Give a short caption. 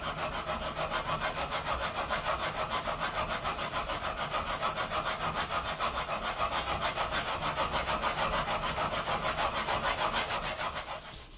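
A belt grinder running with a steady hum and belt hiss.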